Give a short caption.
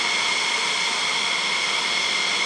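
F-16 Fighting Falcon jet engines idling: a steady high whine over a rushing hiss, holding the same pitch and loudness throughout.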